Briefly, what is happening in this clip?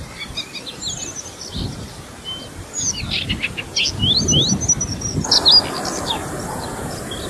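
Several wild birds chirping and calling in a chorus of many short, quick, sliding high calls.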